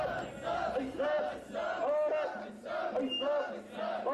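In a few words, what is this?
crowd chanting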